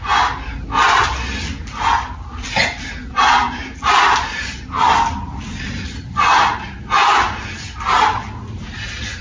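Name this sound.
breathing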